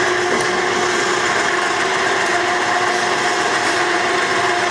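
12-volt electric winch running steadily with a constant motor whine, paying out its cable to lower a hinged propane cart rack from the truck bumper.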